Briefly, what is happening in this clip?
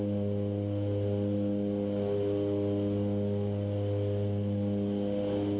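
Twin turboprop engines and propellers of an OV-10 Bronco droning steadily in flight, heard from inside the cockpit as a deep, even hum with a stack of steady tones.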